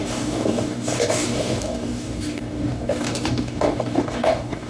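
Cardboard packaging being opened and handled: scattered rustles, scrapes and taps of cardboard, with two sharper knocks a little before the end, over a steady low room hum.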